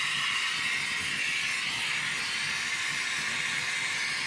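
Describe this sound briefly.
Gas brazing torch burning with a steady hiss, its flame heating the brazed refrigerant pipe joints on a refrigerator compressor to unsolder the old compressor.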